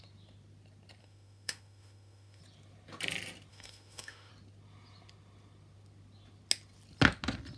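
Plastic model-kit sprue clicking and scraping as it is handled, then a few sharp snips of side cutters clipping a plastic part from its sprue, the loudest near the end.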